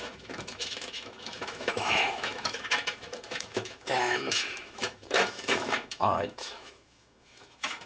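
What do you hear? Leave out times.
Rustling, clicking and scraping of sleeved power-supply cables being pulled and fed through a PC case's cable-routing holes.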